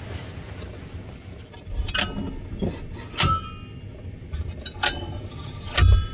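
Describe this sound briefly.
A hinged wooden fold-down table being lowered and set up.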